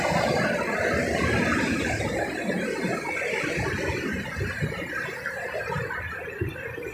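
Road traffic on a busy multi-lane expressway: a steady mixed rush of many engines and tyres, growing a little quieter toward the end.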